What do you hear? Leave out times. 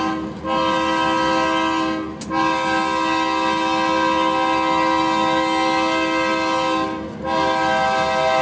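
Ferromex diesel freight locomotives running past.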